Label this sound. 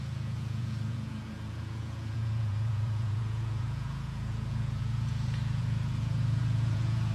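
hum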